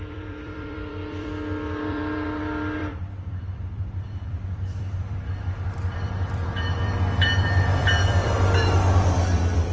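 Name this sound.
train horn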